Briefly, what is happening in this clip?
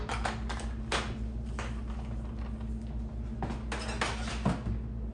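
Metal kitchen utensils clinking and clattering as a drawer is rummaged through, in a run of short irregular knocks.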